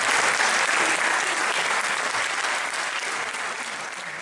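Audience applauding, a dense steady clapping that gradually fades away toward the end.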